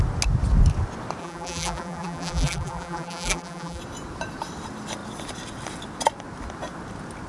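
A knife whittling a thin wooden stick: short, crisp scraping strokes of the blade along the wood, at irregular intervals.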